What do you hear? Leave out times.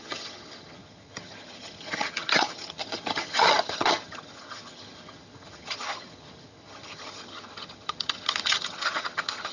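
Handling noises of a cardboard box and a fabric wristband, with a few loud rips of the wristband's hook-and-loop strap being pulled open.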